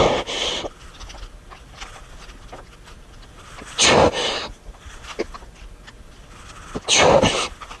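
A man breathing out forcefully through a set of dumbbell squeeze presses: three sharp breaths about three to four seconds apart, each followed by a softer breath.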